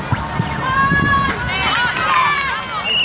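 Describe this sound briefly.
Several children's high voices shouting and calling over one another during a youth football game.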